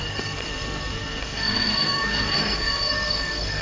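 A telephone ringing faintly, a steady ring of several tones that swells somewhat louder about halfway through.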